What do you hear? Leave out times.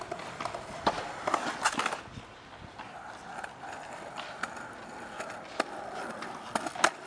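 Skateboard wheels rolling on concrete, broken by many sharp clacks of the board popping and landing and by scraping as the trucks or board grind along a concrete ledge and ride a bowl.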